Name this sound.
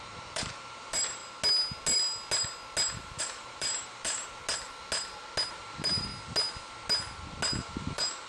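hammer on anvil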